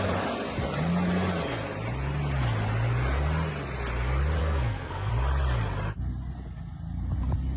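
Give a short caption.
Four-wheel-drive engines revving in repeated rising and falling bursts while rock crawling up a steep, rocky track.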